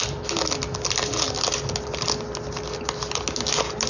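Wrapper of a trading-card pack crinkling and tearing as it is worked open by hand: a run of sharp crackles, loudest just at the start.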